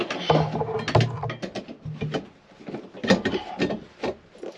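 A metal seat slider frame handled on a car's carpeted floor: a run of irregular knocks and clicks with scraping and rubbing between them, the sharpest knocks near the start, about a second in and past the three-second mark.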